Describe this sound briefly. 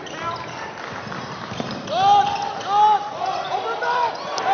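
Basketball game in a school gym: a steady crowd murmur with a basketball bouncing on the hardwood and a few thuds.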